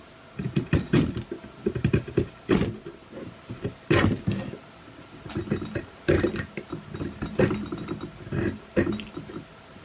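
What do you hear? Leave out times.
Serrated saw edge of a stainless-steel credit-card multitool scraping across a wooden block in short, uneven strokes.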